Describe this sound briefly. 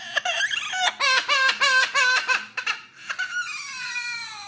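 Parrot imitating a child crying: a run of short, sobbing cries.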